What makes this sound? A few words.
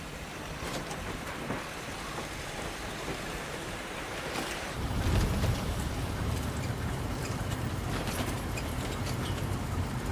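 vehicle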